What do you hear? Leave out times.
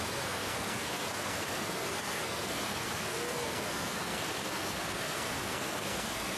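Waterfall cascading over broad stepped travertine rock ledges: a steady, loud rush of falling water.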